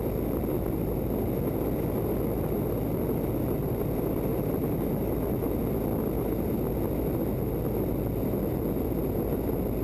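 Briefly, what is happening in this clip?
1940 Waco biplane in flight: its radial engine running steadily under heavy rushing wind on a camera mounted out on the wing.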